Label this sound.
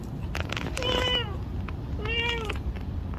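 cat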